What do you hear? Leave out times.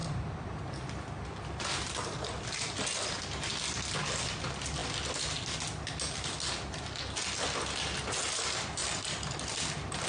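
Small plastic building bricks clicking and rattling as hands rummage through the pile and handle pieces, in irregular clusters of sharp clicks.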